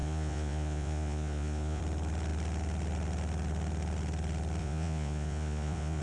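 Cessna 150's four-cylinder Continental O-200 engine and propeller running steadily at a constant power setting, heard from a camera mounted outside the cabin under the wing with a steady rush of air. The engine is holding the plane in nose-high slow flight just above the stall, at zero indicated airspeed.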